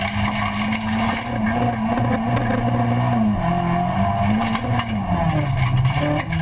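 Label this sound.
car engine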